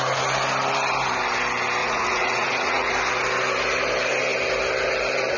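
Turbo-diesel engine running at a near-steady pitch, with a constant hiss over it.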